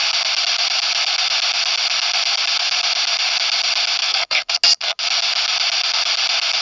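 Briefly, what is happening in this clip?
Steady loud hiss of static, cut several times by brief sudden dropouts, with faint short tones in places: noise played during a spirit-communication session, in which a message is read from it.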